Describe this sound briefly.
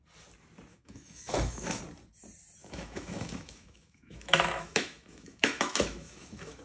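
Packing tape being picked at and ripped off a cardboard shipping box by hand, with the cardboard rustling and scraping, in several short bursts.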